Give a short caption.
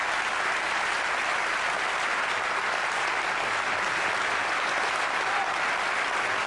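Large audience applauding steadily and without a break, a long welcoming ovation.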